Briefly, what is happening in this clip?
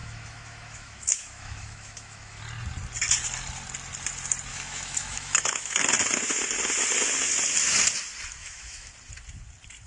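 A tractor engine runs steadily at a distance while a cable pulls on a tree.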